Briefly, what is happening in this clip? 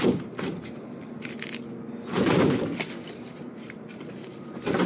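Old wooden shed wall being pulled over, its boards creaking and cracking in separate bursts.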